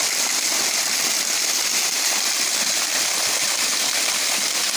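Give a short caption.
Water falling in thin streams and sheets over a stone cascade wall into a pool below, a steady splashing rush.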